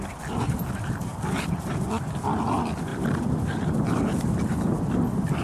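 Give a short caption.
Bedlington terriers growling while play-wrestling.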